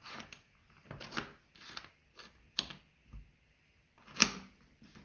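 Wooden tiles of a sliding-block puzzle being pushed around their tray by hand: a series of short scrapes and light clicks as pieces slide and knock against each other, the sharpest click near the end.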